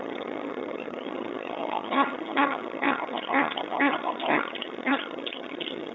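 A quick run of about eight short, sharp animal calls, a little under half a second apart, starting about two seconds in.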